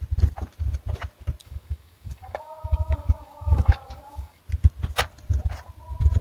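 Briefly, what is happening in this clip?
Plastic LEGO Technic parts being handled and fitted together: irregular small clicks, knocks and table taps as pins and pieces are pushed into place and set down.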